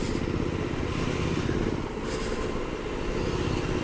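Motorcycle engine running steadily as the bike rides along, heard from on the bike itself.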